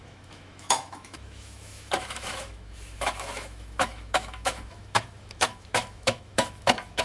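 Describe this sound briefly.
Glowing wood embers raked across the floor of a brick wood-fired oven with a long wooden stick.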